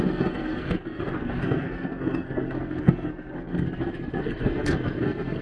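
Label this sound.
car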